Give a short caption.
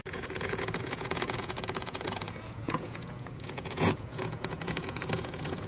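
A fixed cutter blade slicing through motorcycle-tire rubber and a foam insole, a run of rasping scrapes as the sandal edge is pushed past it.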